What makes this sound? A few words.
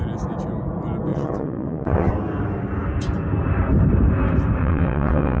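airplane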